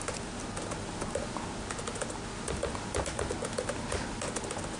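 Computer keyboard being typed on: faint, irregular keystrokes, a few at first and then a quicker run in the second half as a word is typed.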